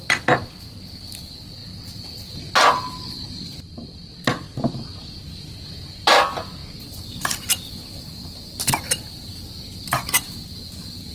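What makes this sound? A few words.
knocks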